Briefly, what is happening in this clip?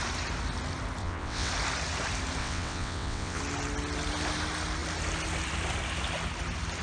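Small waves lapping on a lakeshore, with a steady low rumble of wind on the microphone.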